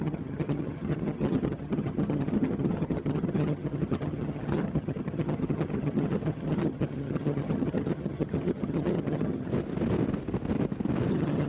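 Wind buffeting the microphone of a moving Jeep Wrangler: a loud, rough rumble with constant crackling flutter.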